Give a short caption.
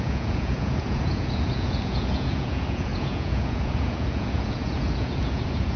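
Steady low outdoor rumble with no clear source.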